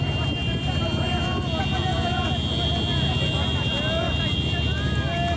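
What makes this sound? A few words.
traffic and crowd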